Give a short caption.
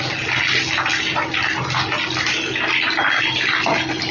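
Masala-coated fish pieces deep-frying in hot oil: steady sizzling, dense with small crackles.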